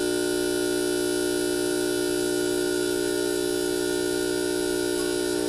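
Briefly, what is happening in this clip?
Gaggia Classic espresso machine's vibratory pump humming steadily while pulling an espresso shot.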